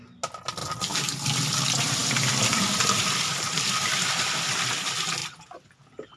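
Water poured from a plastic bucket, splashing into the plastic wash tub of a twin-tub washing machine. It starts about half a second in and stops about five and a half seconds in, filling the tub to test for a leak at the drain valve.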